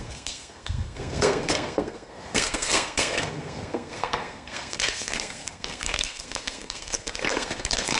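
A paper bag of flour crinkling and rustling as it is handled, in a run of irregular crackly strokes.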